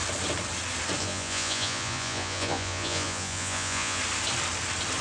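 Stir-fried noodles with sausage and green chilies sizzling in a hot wok while being stirred and tossed with a spatula; a steady sizzle with faint ticks of the spatula.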